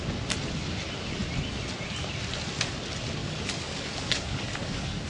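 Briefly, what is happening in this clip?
Kiko goats browsing brush: leaves rustling as they are pulled and stripped, with irregular sharp snaps and clicks of twigs throughout.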